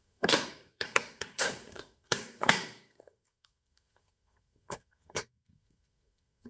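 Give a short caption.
Slime putty squeezed out of a small plastic bottle-shaped container onto a bead-covered slime, with intermittent squelches, pops and sharp crackles of the plastic.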